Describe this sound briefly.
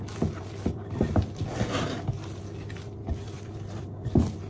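Hands kneading sticky yeast dough in a glass bowl: irregular squelches and knocks of the dough and hands against the glass.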